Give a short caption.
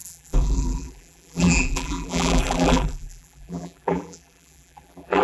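Chevy 454 big-block cylinder head being shifted and flipped over on a workbench: a series of irregular clunks and scrapes.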